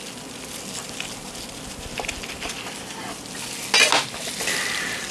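Long slicing knife sawing through a smoked brisket's bark and meat, a faint rough scraping. About three and a half seconds in, a sharp clack as the knife is laid down on the cutting board.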